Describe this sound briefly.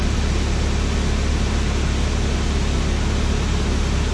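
Nissan 240SX's KA24DE inline-four engine idling steadily while the cooling system is bled of air after a coolant flush.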